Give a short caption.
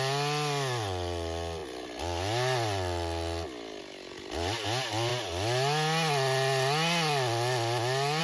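Two-stroke chainsaw cutting into the base of a thick tree trunk at full throttle, its engine note sagging and climbing back again and again as the bar bogs in the wood and is eased through the cut.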